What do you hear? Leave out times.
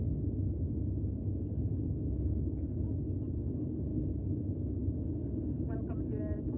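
Turboprop airliner cabin noise during landing: a steady low engine drone with a faint high whine that rises and falls.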